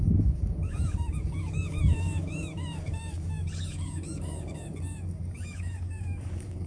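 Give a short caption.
A horse cantering on a wood-chip arena, its hoofbeats thudding under a low rumble of wind on the microphone.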